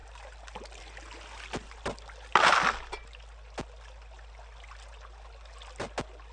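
Shallow creek water running with a steady hiss, a short splash about two seconds in, and a few sharp clicks scattered through.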